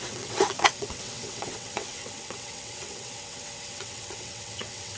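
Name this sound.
rustling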